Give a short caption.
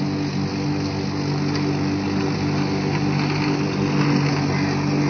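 Corded electric rotary lawn mower running steadily at a constant hum while being pushed through grass.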